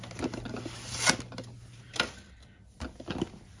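A printed cardboard band sliding off a glossy cardboard advent calendar box, with scraping, rustling and a few soft knocks as the box is handled and set down.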